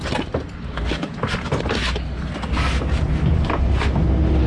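Knocks and clatters of a dirt bike being handled and wheeled out of the back of a cargo van, its parts and the van's floor rattling. A low steady rumble comes in about two and a half seconds in.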